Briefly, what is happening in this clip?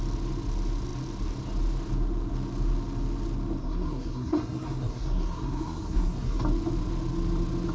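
Car engine running at low revs while the car crawls along slowly, heard from inside the cabin, with a few scattered light clicks and knocks.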